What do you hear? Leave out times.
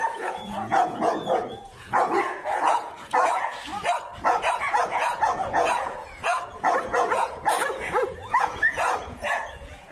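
A pack of dogs barking, one bark over another with hardly a pause.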